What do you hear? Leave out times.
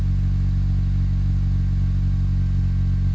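Honda CSX Type S's K20Z3 2.0-litre four-cylinder idling steadily, heard at the tailpipe of a Yonaka 2.5-inch cat-back exhaust; an even, unchanging exhaust note with no revving.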